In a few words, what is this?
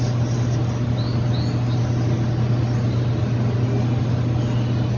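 songbird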